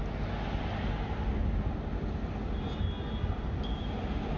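Steady low outdoor rumble of a large urban building site and nearby traffic, with two brief faint high squeaks about three seconds in and a second later.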